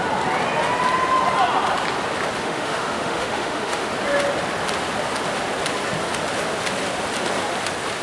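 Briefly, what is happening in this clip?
Spectators shouting and cheering over the churning splash of freestyle swimmers sprinting, in an echoing indoor pool.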